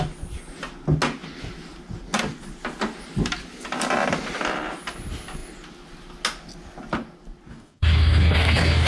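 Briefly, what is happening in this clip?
Scattered knocks, clicks and rustles of people moving and handling things in a small room.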